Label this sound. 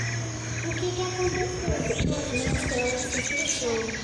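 crickets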